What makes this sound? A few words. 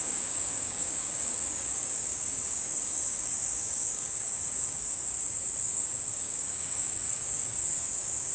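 insects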